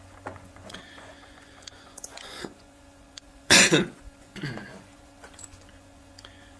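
A man clears his throat with one short, harsh cough-like sound about three and a half seconds in, followed by a brief voiced sound falling in pitch. A faint steady hum runs underneath.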